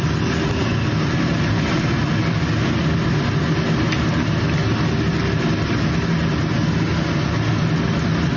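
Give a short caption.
Steady, unchanging low machine hum at a high level, like a motor running without pause.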